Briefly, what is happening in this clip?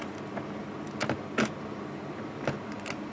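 Handling noise while painting materials are moved about.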